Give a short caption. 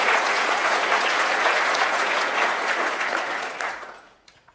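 Audience applauding: dense clapping that holds steady.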